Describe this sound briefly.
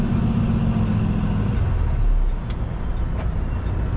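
Diesel engine of a Kenworth W900L semi truck heard from inside the cab.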